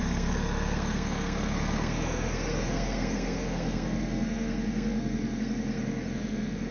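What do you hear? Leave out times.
JCB 3CX backhoe loader's diesel engine running as the machine carries a full front bucket of firewood, the revs rising and falling, with a high whine that glides up and down with them.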